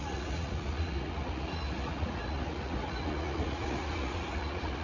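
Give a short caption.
Diesel-hauled Tri-Rail bi-level commuter train rolling past and pulling away, a steady low engine drone with wheels running on the rails, slowly fading.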